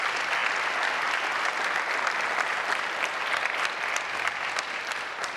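Audience applauding, a dense clapping that begins to die down near the end.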